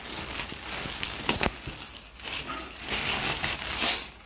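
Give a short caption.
Plastic bags crinkling and rustling as they are handled and pulled open.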